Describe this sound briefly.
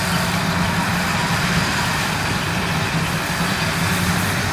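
Yanmar AW82V combine harvester running steadily at working speed: a constant low diesel engine drone with a broad mechanical rush from the machinery over it.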